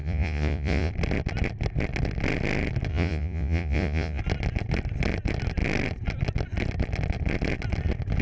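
Bicycle rolling fast over a rough, bumpy trail, a constant rumble with many small rattles and knocks, with wind buffeting the microphone.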